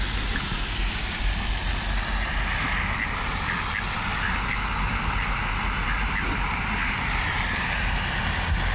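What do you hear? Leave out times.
Pond fountain's water falling and splashing into the pond, a steady hiss over a low rumble.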